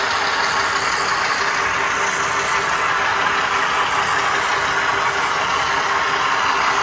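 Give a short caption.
Model freight train rolling past close by.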